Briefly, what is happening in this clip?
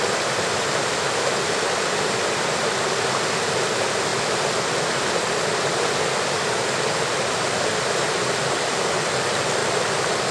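Mountain stream rushing steadily over rocks and small cascades.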